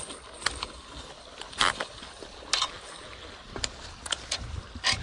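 Scattered light clicks and scrapes of a baitcasting rod and reel being handled on a concrete bank, with denser rustling and scuffing near the end.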